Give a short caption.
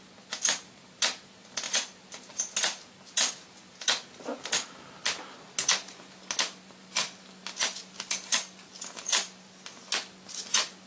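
ZVS-driven high-voltage Jacob's ladder (traveling arc) running at about 24 volts.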